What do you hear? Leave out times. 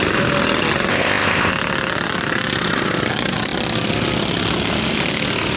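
Several racing lawn mower engines running hard around a dirt track. Their pitch rises and falls as the mowers come past and move away, and the sound swells several times.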